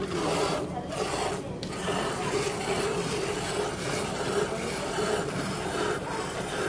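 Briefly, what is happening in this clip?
Jets of milk squirting into a steel pail as a water buffalo is hand-milked: a steady rasping hiss that pulses with each pull on the teats.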